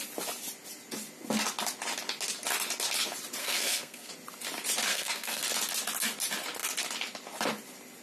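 Thin plastic retail packaging bag crinkling and rustling in quick, irregular handfuls as a soft phone case is slid back into it, with one sharper knock near the end as the packet is set down on the desk.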